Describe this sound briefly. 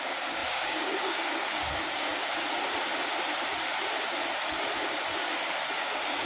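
Steady rush of a tall waterfall.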